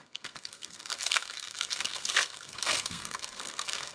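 Trading-card pack wrapper crinkling and crackling as it is pulled open and handled, with the loudest crackles about one and a half seconds in and again around two and a half to three seconds.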